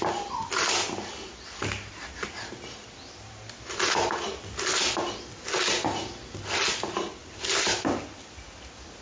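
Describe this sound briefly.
Large kitchen knife slicing banana blossom into thin shreds on a wooden chopping board.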